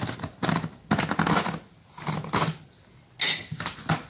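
Scissors cutting along the packing tape of a cardboard box in several short cuts, then a loud, sharp tearing crack about three and a half seconds in as the box flap is pulled up, and a click soon after.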